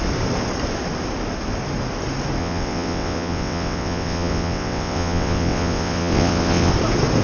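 River rapids rushing and churning around an inflatable raft: a steady whitewater rush, rising slightly about three quarters of the way through.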